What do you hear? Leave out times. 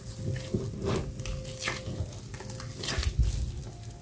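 Soft, sticky bread dough being kneaded by hand with plastic gloves in a bowl: faint, irregular squishing and slapping strokes, with some crinkling of the plastic gloves.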